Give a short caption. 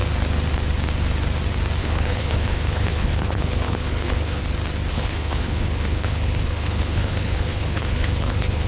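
Steady hiss and low hum of an old 1930s film soundtrack, with a few faint clicks.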